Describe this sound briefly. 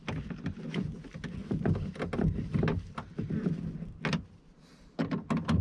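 Irregular clicks and knocks of T27 Torx screws and a screwdriver being worked into the electric window motor's mounting on a car door's inner metal panel, with a few sharper knocks, the loudest cluster coming late.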